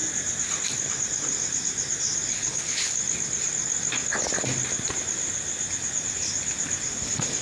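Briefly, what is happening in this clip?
Steady, high-pitched chirring of crickets in the background, with a few faint clicks.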